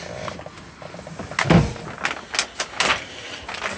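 Handling knocks: one solid thump about one and three-quarters seconds in, with lighter knocks and clicks before and after it, as a cover or lid in the caravan's seat base is shut and put back.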